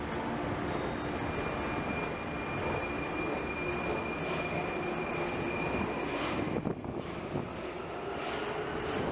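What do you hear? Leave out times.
Prague Metro 81-71M train in motion. It is first heard from inside a car, its motor whine rising as it gathers speed.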